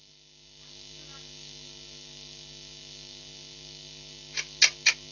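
Steady electrical mains hum with its stacked overtones. Near the end come three sharp, short metallic clicks from a bunch of keys tapped or jingled in hand.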